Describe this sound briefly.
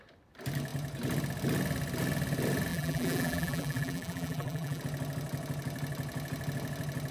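1971 Honda CL70's single-cylinder four-stroke engine being kick-started: a couple of sharp kicks.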